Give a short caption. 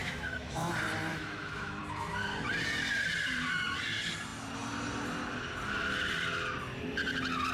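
Nissan 370Z's V6 revving hard while its rear tyres squeal and skid through donuts and drifts. The tyre screech swells and sweeps up and down in long waves over the rising and falling engine note.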